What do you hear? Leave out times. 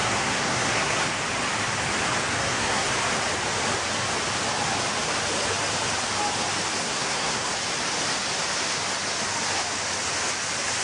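A steady rushing hiss that keeps an even level throughout.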